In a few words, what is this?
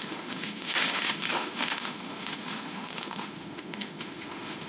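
packaging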